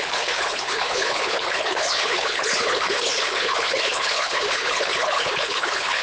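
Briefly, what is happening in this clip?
Small shallow stream trickling steadily, its water running around the body of a cow lying in it.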